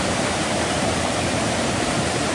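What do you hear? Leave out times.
Mountain stream water rushing and splashing over rocks, heard up close: a loud, steady rush that doesn't change.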